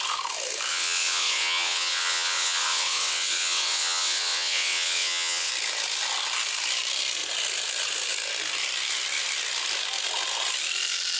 Sound effects > Objects / House appliances
MOTRElec-Samsung Galaxy Smartphone Brushing with Electric Toothbrush Nicholas Judy TDC
An electric toothbrush brushing someone's teeth.
Phone-recording, foley, teeth, toothbrush, electric, brush